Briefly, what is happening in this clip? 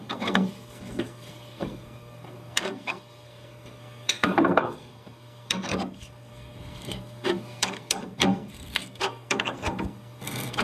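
A tap being turned by hand with a wrench into the bore of a steel part held in a metal lathe chuck: irregular clicks, creaks and scrapes as the tap cuts and the wrench is worked and reset.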